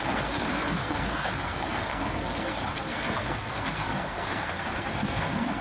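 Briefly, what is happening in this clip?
Steady rush of river water with splashing as a man throws water over a bathing elephant.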